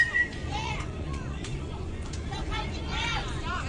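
A youth baseball bat striking the ball with a sharp ping that rings briefly, followed by spectators shouting and cheering, with a steady low rumble of wind on the microphone.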